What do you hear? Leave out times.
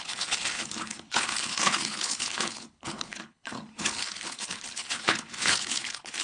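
Clear plastic bags crinkling and rustling as they are handled and opened, in bursts with brief pauses.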